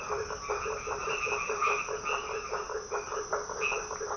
Praia do sono, Brazil - Toads singing during the night in Praia do Sono (Brazil)
Behind the church, in the small village of Praia do Sono, toads are singing. Beach in background very far away...
Recorded by a MS Setup Schoeps CCM41+CCM8 in a Zephyx Windscreen by Cinela
Recorder Sound Devices 633
Sound Reference: BRA170219T10
Paraty - RJ, Brazil, 19 February 2017